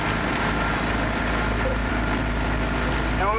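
Outboard motor of a coaching launch running steadily at cruising pace, a low even hum under a constant rush of wind and water noise.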